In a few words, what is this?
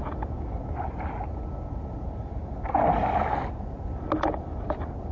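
fish splash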